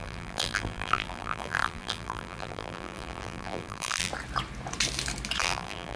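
Snow crab being cracked apart and eaten: scattered small crunches and clicks of shell, with the sharpest crack about five seconds in.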